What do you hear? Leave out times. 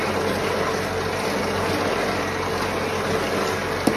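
Steady running of bakery machinery: a motor hum with an even whirring drone, broken by three short dropouts.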